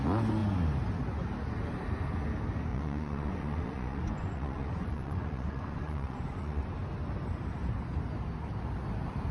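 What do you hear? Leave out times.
Steady road traffic of cars circling a roundabout.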